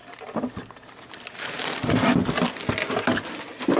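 Plastic wrapping crinkling and cardboard rustling as a speaker woofer is handled out of its packaging, with a few light knocks. The rustling is loudest about halfway through.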